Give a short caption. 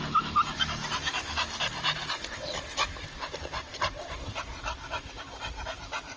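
A beagle panting while it digs in loose soil with its front paws, with repeated short scratches and scrapes of claws on dirt and grass.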